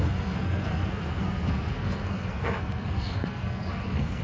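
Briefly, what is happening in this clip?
Pickup truck engine idling steadily, with a few scattered footsteps.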